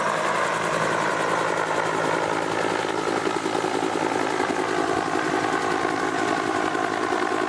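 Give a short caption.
Bell UH-1H Huey helicopter's turbine engine and two-bladed main rotor at full power, lifting off with a sling load and climbing away overhead: a steady rotor beat with turbine whine.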